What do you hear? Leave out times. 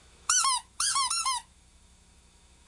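A rubber caricature-head keychain squeaked in the hand.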